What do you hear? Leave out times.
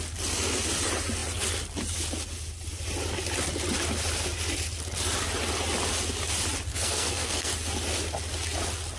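Plastic bags, bubble wrap and paper rustling and crinkling in irregular handfuls as trash is rummaged through by hand, over a steady low hum.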